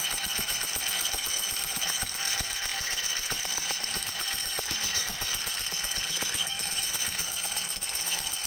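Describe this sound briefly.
A machine running steadily and loudly, a fast even rattle with a constant high whine over it.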